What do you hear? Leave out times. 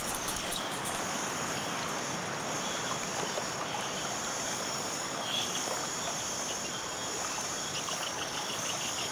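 A nature-sounds recording of a running stream's steady rush of water, with high-pitched chirping trills coming and going over it.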